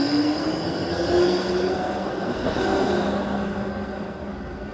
Sound effects > Vehicles
Sound of a tram moving. Tram engine humming. This sample was recorded in Tampere, Finland during early winter (wet roads). Device used for recording was iPhone SE 2020. Sample might contain wind or other distant background noise. This recording was done for an audio processing assignment.